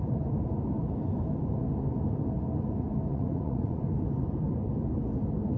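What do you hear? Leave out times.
Steady in-flight cabin noise inside a Boeing 737-900ER during descent: a low, even rush of airflow over the fuselage with the drone of its CFM56 turbofan engines, holding at one level throughout.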